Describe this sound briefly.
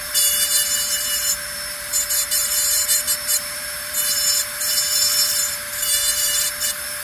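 Dental lab handpiece running with a steady whine while its bur grinds the occlusal grooves of a porcelain upper-molar crown. The cutting comes in short, irregular strokes, with a couple of brief pauses.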